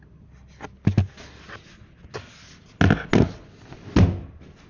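Handling noise: a series of knocks and bumps close to the microphone. There are a couple of small taps about a second in, then three loud thumps between three and four and a half seconds in.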